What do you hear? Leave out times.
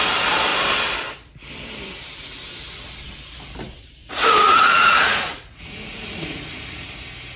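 A person blowing hard into a thin white glove to inflate it like a balloon.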